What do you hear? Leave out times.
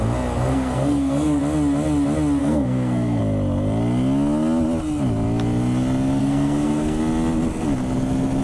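Bajaj Pulsar NS200's single-cylinder engine at full throttle, accelerating hard through the gears, its pitch climbing and dropping back at each upshift.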